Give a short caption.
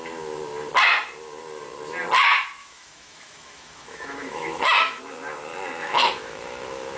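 Rat terrier giving its playful, attention-seeking bark.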